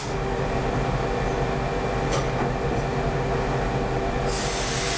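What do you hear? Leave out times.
An electric buffing motor runs steadily as a briar pipe bowl is held against its spinning buffing wheel.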